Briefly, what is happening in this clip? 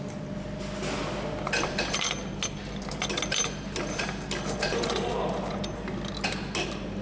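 Light metallic clinks and knocks as a Mercedes-AMG 63 V8 cylinder head is lowered by hand over the guide studs onto the engine block.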